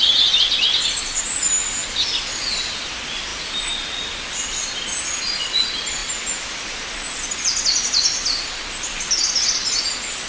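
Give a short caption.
Small birds chirping and twittering, many short calls and quick trills overlapping and coming and going, over a faint steady background hiss.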